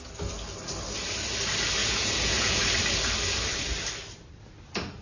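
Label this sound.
shower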